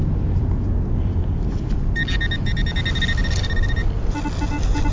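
Metal detector target tones: a steady high tone starting about two seconds in and lasting about two seconds, then a lower tone pulsing a few times a second, over low handling rumble.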